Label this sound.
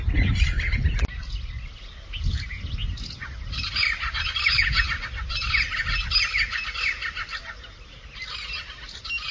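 francolin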